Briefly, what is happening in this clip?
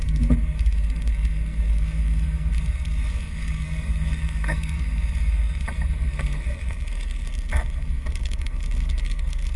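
Inflatable boat under way on choppy water: a steady low rumble of its motor and wind on the microphone, with short splashes of water against the hull.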